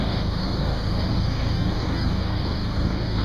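A small motor running steadily with a low, even hum, with wind noise on the microphone.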